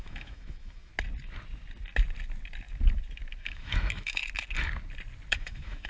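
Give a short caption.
A clear plastic lure box being handled, unlatched and opened, with scattered sharp plastic clicks and the hard-bodied lures rattling inside. Clothing rustles close by.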